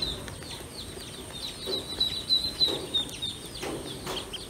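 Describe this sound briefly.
Ducklings peeping.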